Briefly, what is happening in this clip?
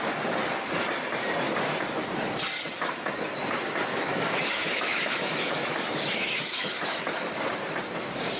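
Container freight wagons rolling past on steel wheels, a steady rolling rumble with a rapid clickety-clack from the wheels over rail joints.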